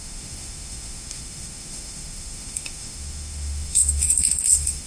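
A wooden toothpick scraping and clicking against the metal inside a Snap-on ratchet head as grease is worked in behind the pawl. It is faint at first, then about four seconds in there is a quick run of small, sharp clicks lasting about a second.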